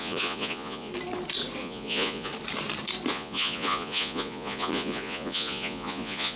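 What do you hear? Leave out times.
Crispy fried pork knuckle (crispy pata) skin being bitten and chewed close to the microphone by two people: a continuous run of sharp crunches and crackles.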